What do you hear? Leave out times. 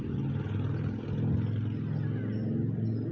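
A car driving by on the road.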